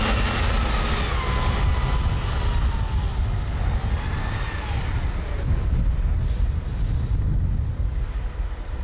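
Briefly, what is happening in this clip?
Diesel engine of an 8x8 off-road trial truck working under load as it crawls through a deep dirt trench.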